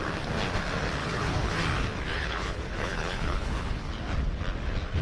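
Wind buffeting the microphone over motocross bike engines running on the track, with a few brief knocks.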